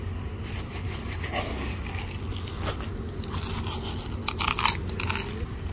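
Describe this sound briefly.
Cats crunching dry kibble.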